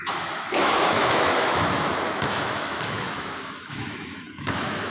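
A basketball shot striking the rim and backboard with a loud bang about a second in, the sound echoing through a large gym, followed by the ball bouncing on the hardwood floor.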